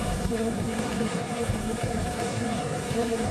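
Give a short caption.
Stick welding on truck-frame steel.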